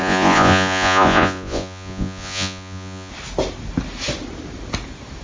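Rustling and clatter of plates being set down on a table, followed by a few scattered light knocks and clicks.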